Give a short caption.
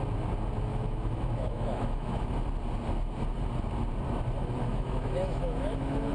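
BMW Z4 M Coupe's 3.2-litre straight-six running hard on a track lap, heard from inside the cabin, its pitch rising and falling with the revs over a steady rumble of road and wind noise.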